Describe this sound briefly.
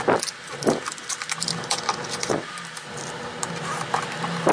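Plastic blister packs being handled and slit open with a snap-off utility knife: irregular clicks, crackles and scrapes of plastic and card.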